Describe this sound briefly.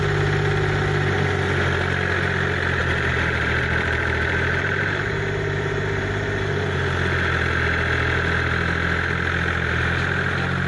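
Kubota L2250 compact tractor's diesel engine running steadily close by.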